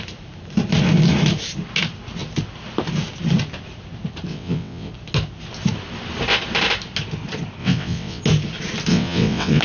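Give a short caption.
Hands working a large cardboard shipping box open: scattered clicks, scrapes and rustles of cardboard and packing tape, with a longer burst of louder rustling and scraping late on.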